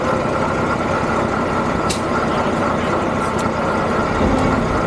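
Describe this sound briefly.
Antique tractor engine idling steadily, with a few faint clicks.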